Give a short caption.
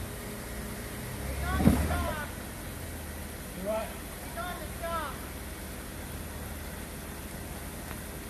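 Jeep Wrangler engine running steadily at a low idle, with a few short knocks.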